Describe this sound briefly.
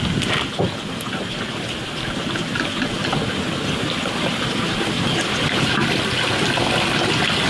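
Water streaming and splashing through a perforated stainless-steel strainer of instant noodles as it is dipped into a pot of hot water and lifted out to drain. There is a steady pouring hiss.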